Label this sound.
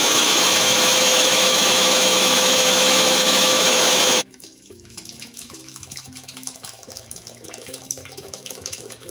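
blender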